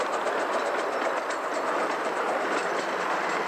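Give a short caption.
Miniature steam locomotive passing with its passenger car.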